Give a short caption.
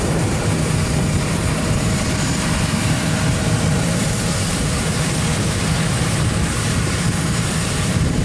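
Diesel engines of heavy farm machinery running steadily: a Versatile 400 four-wheel-drive tractor pulling a grain cart, with a John Deere S660 combine working alongside in a soybean harvest.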